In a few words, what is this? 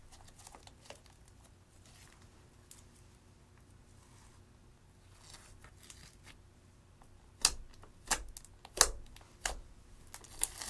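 slime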